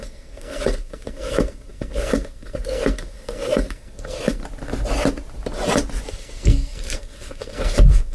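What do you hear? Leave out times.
Cardboard shipping case being opened and handled.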